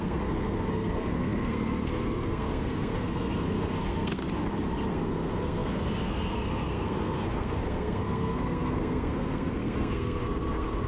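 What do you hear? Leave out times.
270cc kart engine heard from the driver's seat, running hard, its pitch rising and falling as the kart accelerates and slows through the lap.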